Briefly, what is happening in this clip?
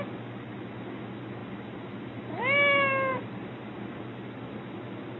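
A cat meowing over and over.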